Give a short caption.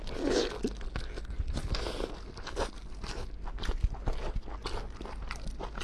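Close-miked eating sounds: biting and chewing a large sausage, a dense run of quick sharp mouth clicks and smacks.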